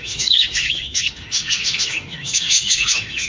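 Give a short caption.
A group of budgerigars (budgies) chirping and chattering without pause, many short overlapping chirps and warbles.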